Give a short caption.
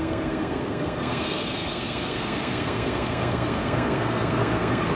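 EP20 'Olymp' electric locomotive humming at a standstill.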